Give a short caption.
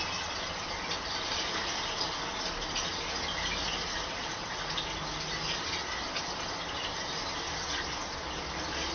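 Old washing machine running a wash with a duvet load: a steady wash of water noise over a low, wavering motor hum.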